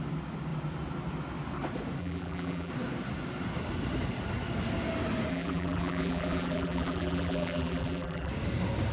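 Commuter electric train passing close by on the JR Kobe Line, growing louder as it approaches, with the rumble of its wheels on the rails and a faint falling whine in the second half.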